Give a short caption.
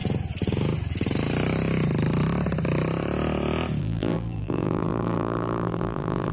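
A small engine running.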